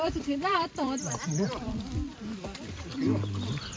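People talking: voices of the walkers, with no other sound standing out.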